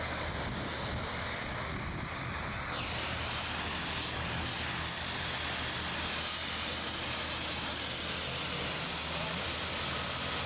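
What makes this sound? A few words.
airplane engine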